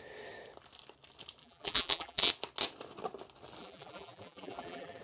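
Plastic anti-static bag around a portable hard drive crinkling as it is pulled open, with a cluster of sharp, loud crackles about two seconds in.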